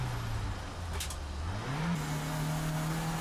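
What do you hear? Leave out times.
BMW 318ti Cup race car's four-cylinder engine heard from inside the cabin, its note falling steadily as the car brakes.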